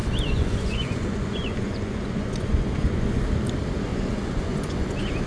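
Steady low outdoor rumble with no speech, broken by a few short, high chirps.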